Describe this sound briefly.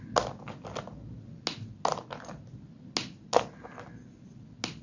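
Sticks of Doms white dustless chalk snapping between the fingers.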